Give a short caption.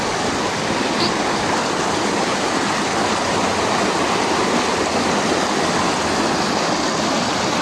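Shallow creek rushing steadily over rocks.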